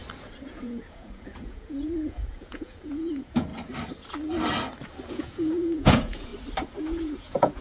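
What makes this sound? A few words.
pigeon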